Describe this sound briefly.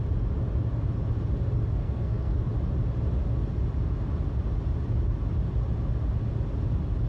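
Steady low rumble of road, tyre and engine noise heard inside a car's cabin while cruising on a highway, even and unchanging throughout.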